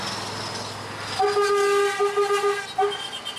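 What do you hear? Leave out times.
Scania R500 V8 truck engine running from inside the cab, its revs rising and falling a few times.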